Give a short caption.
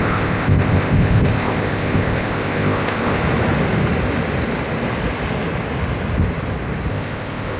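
Rough sea surf breaking and churning among rocks and onto a dark pebble beach, swelling and easing in waves, with wind buffeting the microphone.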